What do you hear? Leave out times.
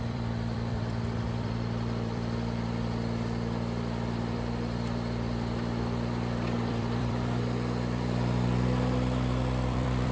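Shoshin self-propelled airblast sprayer running, its Mitsubishi three-cylinder diesel engine driving the machine and the rear blower fan, which whines steadily over the engine while blowing out mist.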